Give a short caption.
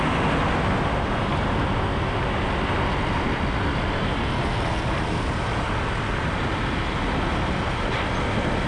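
Steady wind buffeting and road noise from a moving bike, with motor traffic passing.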